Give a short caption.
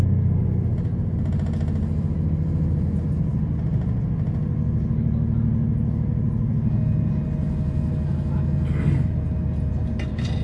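Inside a moving diesel passenger train: the steady drone of the engine and the rumble of wheels on the rails at speed.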